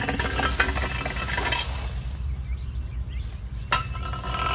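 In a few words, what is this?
rake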